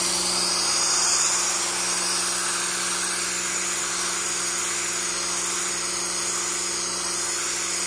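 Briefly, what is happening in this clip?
Pressure washer running steadily, its wand blasting a high-pressure water jet onto a canoe's plastic hull: a continuous hiss of spray over a steady hum from the machine.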